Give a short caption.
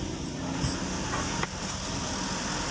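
Engine hum and road noise of a car driving slowly through city street traffic, with a few light knocks.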